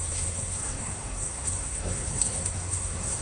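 Pot of pandan water and spices heating on a stove, still short of a full boil. It gives a steady low rumble with a few faint scattered ticks.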